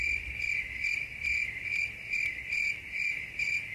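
Cricket chirping in a steady, even rhythm, about two and a half chirps a second, over a faint low rumble.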